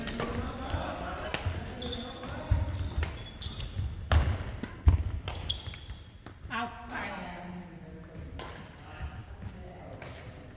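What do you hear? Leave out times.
Badminton rally in a large, echoing gym: sharp smacks of rackets hitting the shuttlecock and thuds of feet on the hardwood floor, under players' voices.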